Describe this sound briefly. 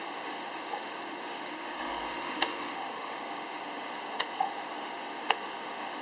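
Aquarium filter running: a steady motor hum with the wash of water from its outflow, broken by a few brief sharp clicks.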